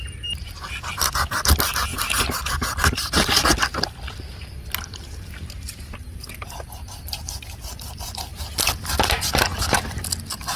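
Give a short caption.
Large knife cutting and scoring raw whole chickens on a steel tray: scraping and crunching of the blade through skin, flesh and bone, with sharp knocks at irregular intervals.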